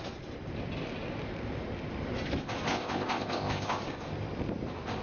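Ship-to-shore container gantry crane running as its trolley travels along the boom with the spreader hanging below: a steady mechanical rumble and hum with rattling clacks, louder from about halfway through.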